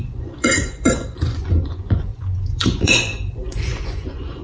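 Metal fork and knife clinking against a plate while cutting food: four sharp, ringing clinks, two in the first second or so and two close together about three seconds in.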